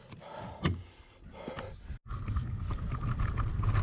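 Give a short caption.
Mountain bike in a race, heard from on board: rattling with many clicks.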